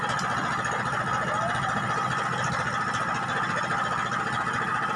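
An engine on board running steadily at idle, an even hum with a held whine over it.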